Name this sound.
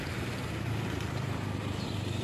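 passenger train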